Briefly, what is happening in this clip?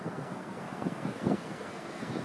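Ocean surf breaking and washing up the beach as a steady rush.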